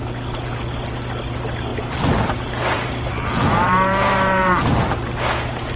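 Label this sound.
animal call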